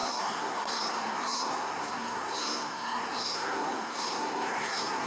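Birds calling: a short high chirp repeated about once a second, over a faint steady outdoor background.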